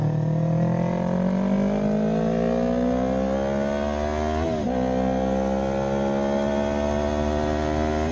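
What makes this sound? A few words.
motorcycle engine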